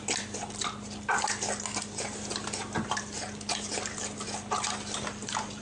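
Pet pig eating vanilla ice cream: irregular wet smacking and chewing clicks as it laps and chomps, with a few louder smacks about one and a half seconds in.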